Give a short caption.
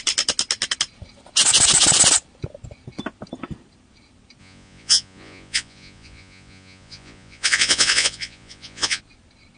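Hand work on a Helios 44-2 lens during aperture-blade degreasing: about six short bursts of fast, scratchy clicking and rubbing, with quiet gaps between.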